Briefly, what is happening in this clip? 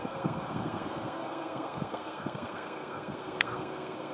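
Distant freight train approaching: the steady drone of its GE diesel locomotives.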